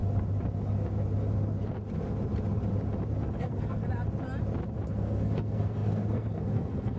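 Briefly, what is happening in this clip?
A moving car's engine and road noise heard from inside the cabin: a steady low drone that rises and falls slightly.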